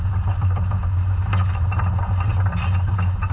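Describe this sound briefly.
Underwater sound of a scallop survey dredge under tow over a sandy seafloor: a steady low drone from the towing vessel's engine and propeller, with irregular clicks and rattles from the dredge gear.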